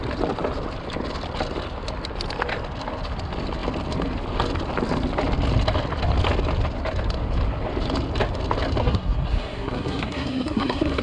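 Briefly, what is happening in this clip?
Mountain bike riding over rocky, gravelly trail: tyres crunching over loose stone, with steady clatter and rattle from the bike over the rocks and a low rumble of wind on the microphone.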